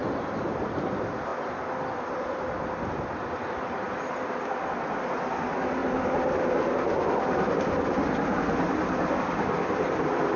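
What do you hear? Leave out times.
Approaching freight train, not yet in view.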